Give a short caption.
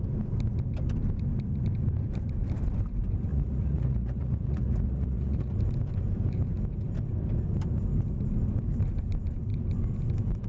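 Car driving along a gravel road: steady low engine and tyre rumble, with many small clicks from gravel crunching and flicking up under the car.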